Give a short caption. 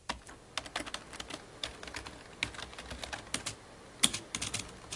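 Fast typing on a computer keyboard, a continuous clatter of key presses.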